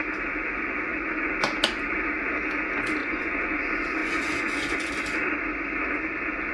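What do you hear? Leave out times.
Icom IC-746PRO transceiver receiving on the 80-metre band with nobody transmitting: a steady hiss of band noise, cut off above like a sideband filter.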